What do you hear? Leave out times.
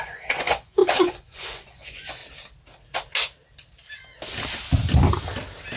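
Scattered clicks and knocks of a cordless impact driver and a metal ball-bearing drawer slide being handled.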